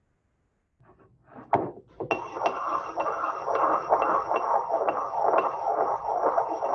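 Pestle scraping and clinking around a mortar in steady strokes about twice a second, mixing a gum acacia, oil and water emulsion. The strokes begin about two and a half seconds in, after a single sharp clink.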